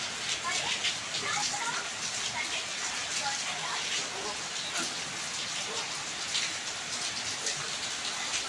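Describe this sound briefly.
Heavy rain falling steadily onto waterlogged ground: a dense, even hiss full of sharp individual drop hits.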